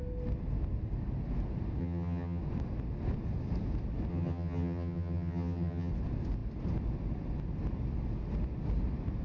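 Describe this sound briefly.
Steady roar inside the cabin of an Airbus A320 on descent: engine and airflow noise, heaviest in the low end.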